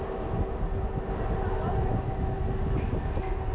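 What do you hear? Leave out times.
Swinging glider ride in motion: a continuous loud rumble with a steady whine from the ride's machinery as the gondola travels around its circuit.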